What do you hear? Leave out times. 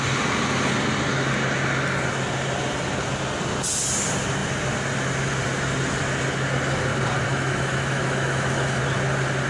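Idling fire truck engines giving a steady low hum, with voices in the background.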